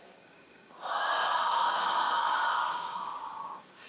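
A woman's long, slow out-breath through a narrowed throat: a steady throaty hiss that starts about a second in and lasts nearly three seconds, fading near the end. It is the drawn-out exhale of a calming breathing exercise, the out-breath made longer than the in-breath.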